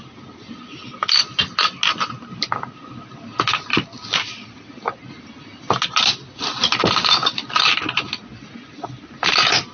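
Spice bottles clinking and knocking against each other and the table as they are gathered up and put away, in scattered clusters of sharp clicks with short quiet gaps between.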